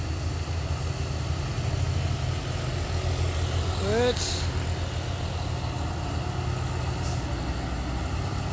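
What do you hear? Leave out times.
Heavy diesel trucks running on a hill road.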